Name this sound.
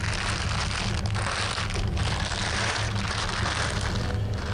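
plastic bag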